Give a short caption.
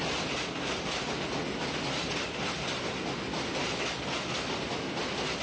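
R62 subway train pulling out of the station and running past close by, loud, with rapid clacking of wheels over the rails.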